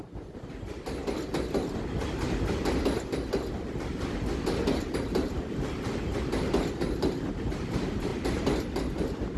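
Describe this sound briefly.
R211A subway train pulling into the station: a steady rumble with wheels clattering over rail joints, and falling whines from the drive as it slows.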